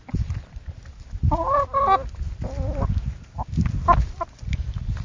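Hens clucking, with several short pitched calls, while they peck at a frozen block of vegetables; dull low thumps come and go underneath.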